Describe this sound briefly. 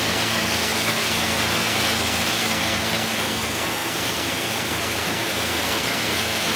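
Electric-motor-driven peanut shelling machine running steadily: a constant motor hum under the even rush of its blower fan.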